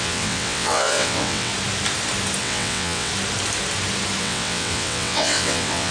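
A metal spoon stirring and turning a cooked gizzard and pechay stew in a bowl: two short stirring sounds, about a second in and again near the end, over a steady faint hiss.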